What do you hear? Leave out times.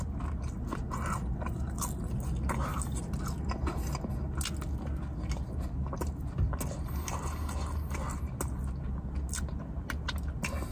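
Close-up chewing and biting of McDonald's chicken nuggets and French fries: wet mouth sounds and scattered small crunches over a steady low hum.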